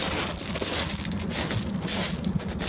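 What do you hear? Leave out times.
Loose shingle crunching and rattling as pebbles shift under feet and wheels, a dense hiss of tiny clicks.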